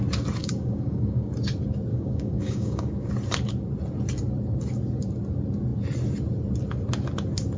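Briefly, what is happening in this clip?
Plastic binder pocket pages and photocard sleeves rustling and crinkling as cards are slid out of and into the pockets, with many short scrapes and clicks, over a low steady hum.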